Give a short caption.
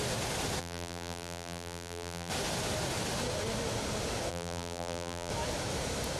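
Floodwater of the swollen Melamchi River rushing in spate, a steady loud noise of churning, muddy water with no let-up.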